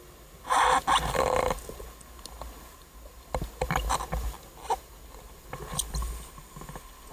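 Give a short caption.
Underwater sound through a camera housing.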